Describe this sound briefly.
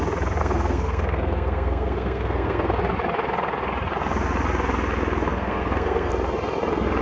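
Bell Boeing V-22 Osprey tiltrotor aircraft, its rotors and Rolls-Royce T406 turboshaft engines running loud and steady.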